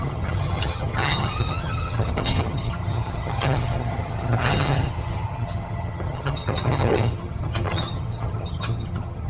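JCB tracked excavator clearing uprooted trees and brush: its diesel engine runs with a steady low drone, broken by about five sharp cracks and knocks, the loudest about halfway through.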